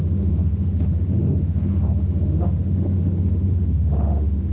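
Steady low hum or rumble in the background, with a few faint, brief murmured voice sounds.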